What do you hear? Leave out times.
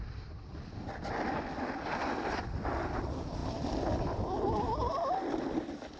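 Wind rushing over the camera's microphone and a snowboard scraping over packed snow during a run down the slope.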